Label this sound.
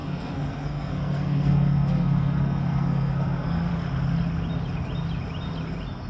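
engine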